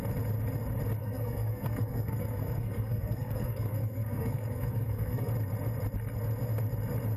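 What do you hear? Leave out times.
Steady loud rumble of wind and road noise picked up by a handlebar-mounted GoPro Hero 2 in its housing while cycling, with motor traffic running alongside. A couple of light knocks cut through it.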